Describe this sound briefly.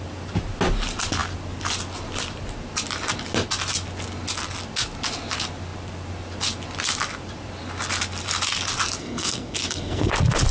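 Cats playing with a string teaser toy.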